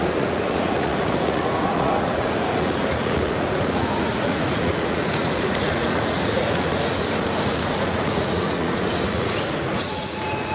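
A 5-inch gauge model steam locomotive running on its track, a steady rushing noise with the run of its wheels and motion. About nine and a half seconds in, a steady whistle note starts and holds.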